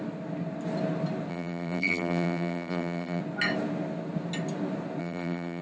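Knife and fork clinking against a china plate a few times, sharp clicks with a short ring, while a chicken fried steak is cut up, over a steady fan hum.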